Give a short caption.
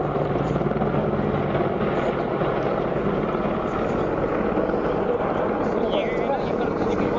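AH-64 Apache attack helicopter flying overhead, its rotor and turbine noise loud and steady.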